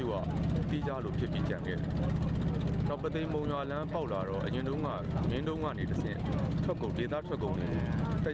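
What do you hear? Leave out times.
A man talking in Burmese over the steady, low drone of a motorboat's engine.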